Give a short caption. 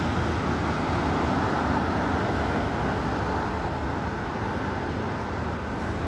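Road traffic.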